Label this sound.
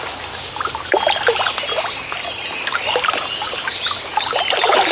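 water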